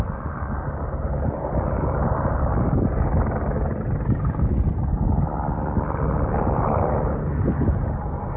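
A helicopter flying at a distance, its steady running mixed with wind buffeting the microphone.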